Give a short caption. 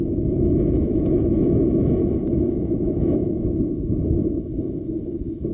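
Steady wind rush on the onboard camera of a descending rocket payload.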